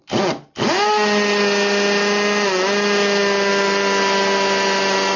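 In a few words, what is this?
hammer drill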